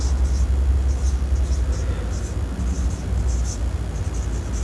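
Whiteboard marker scratching and squeaking in many short, faint strokes as words are written on a whiteboard, over a low steady hum.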